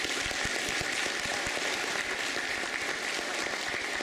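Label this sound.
applause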